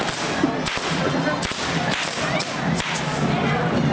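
Fireworks on a festival dragon figure going off: a continuous hiss from spark-spraying fountain fireworks, with several sharp cracks.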